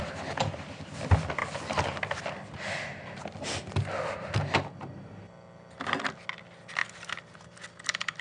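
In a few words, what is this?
clicking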